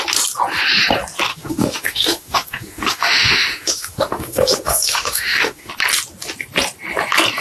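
A person biting and chewing food close to the microphone, with many short crunches and smacking clicks. The sound cuts off abruptly near the end.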